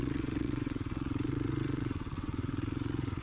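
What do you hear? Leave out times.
Dirt bike engine running under load on a rough trail, the revs rising and falling repeatedly with the throttle.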